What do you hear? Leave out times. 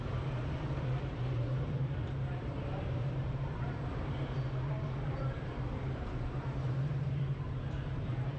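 Indistinct crowd chatter over a steady low hum while the ride car waits in the station.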